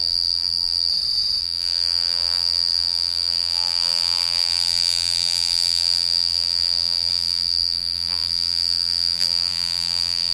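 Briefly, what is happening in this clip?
Insects trilling outdoors in one steady, unbroken high-pitched tone.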